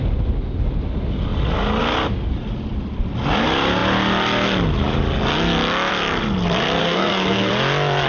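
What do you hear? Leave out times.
A Formula Offroad buggy's engine revs hard in repeated bursts as the buggy claws up a steep dirt hill. The pitch rises and falls again and again.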